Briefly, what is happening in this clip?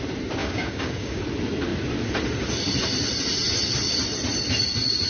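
Freight train of open box wagons rolling past on the rails.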